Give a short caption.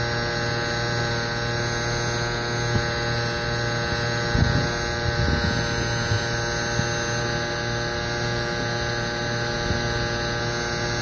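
Steady electrical hum with many even overtones, with a few faint knocks.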